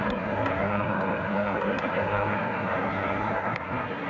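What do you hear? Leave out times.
Swiss Air Force AS532 Cougar helicopter running on the ground while taxiing: its twin turboshaft engines give a steady turbine whine over the continuous noise of the turning main rotor.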